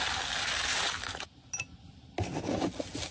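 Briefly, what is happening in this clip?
Clear plastic bags crinkling and rustling as they are handled and opened, with dry seed-and-grain mix scooped and poured into a bag, in irregular bursts broken by a few short pauses.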